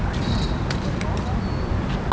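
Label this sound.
paddle hit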